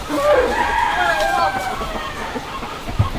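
A rooster crowing once, a drawn-out call lasting about two seconds.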